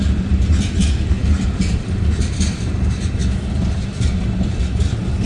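Freight train of tank cars rolling past: a steady low rumble of steel wheels on the rails, with scattered sharp clicks and squeaks from the wheels and couplers.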